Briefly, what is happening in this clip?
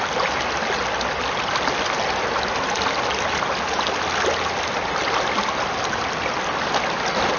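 Shallow river water running over a stony bed: a steady rush of water with small splashes throughout.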